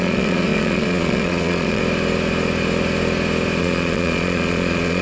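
12-volt electric air compressor running steadily, pumping up the truck's rear suspension helper air bags to around 60 psi. A loud, even hum.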